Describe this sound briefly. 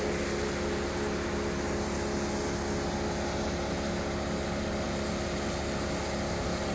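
The engine of a tree crew's machinery running steadily at a constant speed, a loud even drone with a fixed pitch that does not rev up or down.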